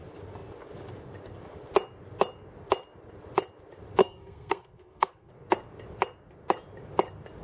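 Round wooden carver's mallet striking a steel chisel into a block of stone: about two sharp knocks a second, starting about one and a half seconds in, each with a short metallic ring from the chisel.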